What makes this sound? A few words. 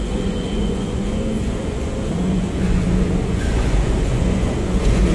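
train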